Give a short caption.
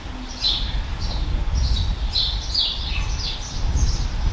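Small birds chirping.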